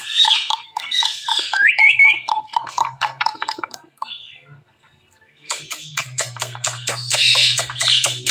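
Indian ringneck parakeet squawking and chattering in short, rising calls amid rapid kissing smacks. A quiet gap falls about halfway through, and then a low steady hum comes in under the bird's harsher calls.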